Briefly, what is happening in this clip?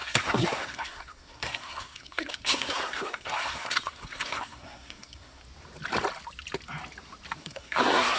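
Shovel working in a trench flooded with groundwater in clay loam: irregular splashes and sloshes of muddy water.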